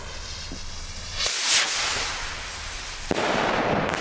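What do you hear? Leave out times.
Weco Fire Fantasy firework rockets going off.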